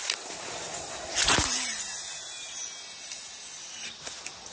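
A cast with a baitcasting reel: a sharp click, then about a second and a half in the swish of the cast and the spool whirring as line pays out, fading over about two seconds, and another loud sharp click at the end as the reel is turned back into gear.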